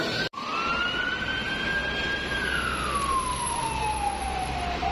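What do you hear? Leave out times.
Emergency vehicle siren wailing.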